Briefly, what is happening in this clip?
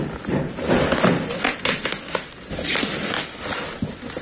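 Cardboard box being handled and opened: irregular rustling, scraping and crinkling of cardboard and plastic wrapping, with a scatter of sharp clicks and taps.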